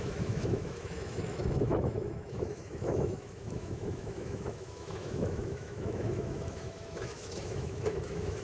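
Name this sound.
jeep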